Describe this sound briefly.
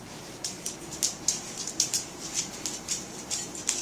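Dogs moving about on a tile floor.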